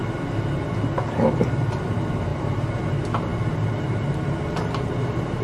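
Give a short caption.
A steady low mechanical hum, with a few light clicks of edamame beans being squeezed from their pods and dropped into a glass bowl.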